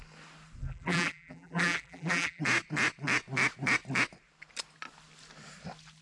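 Duck call blown close by: one long quack, then about eight loud quacks coming shorter and quicker in a falling cadence, the calling a hunter uses to draw in circling ducks.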